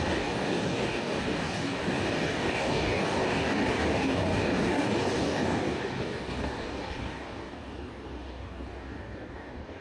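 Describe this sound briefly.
A train running past on the rails, with a long steady rumble of wheels on track.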